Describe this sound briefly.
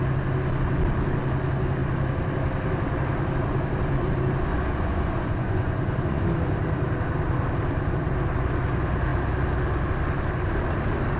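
Detroit diesel engine of a Western Star truck running under load, heard from inside the cab while driving, its low note changing in steps as the truck moves through the gears of its Eaton Fuller 18-speed gearbox.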